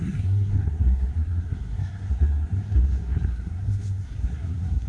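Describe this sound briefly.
Low, uneven rumble of handling and air noise on a camera microphone as the camera is carried along.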